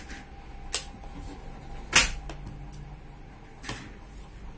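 A few sharp clicks, the loudest about two seconds in, from the feed button and power switch of a TVS Champ RP thermal receipt printer being pressed by hand.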